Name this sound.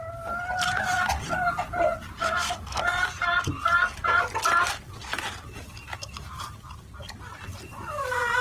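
chicken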